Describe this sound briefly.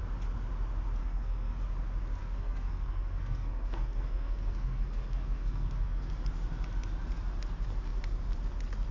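Steady low rumble of street traffic, with a few faint clicks scattered through it.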